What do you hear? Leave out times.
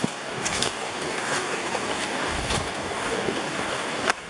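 Steady rush of a woodland brook, with irregular crunching footsteps in crusty snow at the water's edge.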